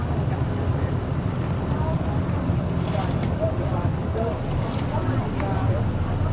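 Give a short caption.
Steady low rumble of a moving vehicle's engine and road noise, heard from inside the vehicle.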